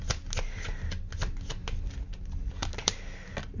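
A tarot deck being shuffled by hand: a run of quick, irregular card flicks and snaps.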